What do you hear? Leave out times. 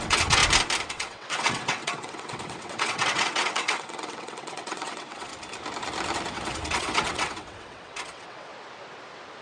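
Small four-bladed windmill on a pole rattling and clattering as it spins, in a fast, dense run of clicks.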